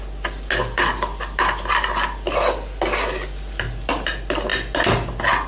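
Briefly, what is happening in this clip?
A metal spoon stirring and scraping thick, cooked broken-wheat kichadi in a pressure-cooker pot, with irregular clinks and scrapes of the spoon against the pot's side and bottom.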